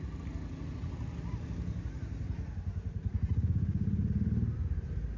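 Motorbike engine running on the road close by, a low rapid putter that grows louder to a peak about four seconds in and then fades.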